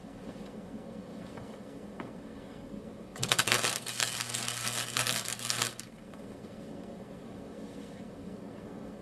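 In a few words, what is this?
welder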